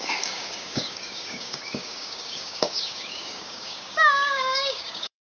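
Outdoor background with a few soft thumps. Near the end comes one drawn-out, high, wavering call, slightly falling and about a second long, like a meow. Then the sound cuts off suddenly.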